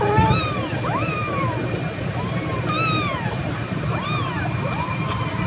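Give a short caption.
Tabby kittens mewing over and over.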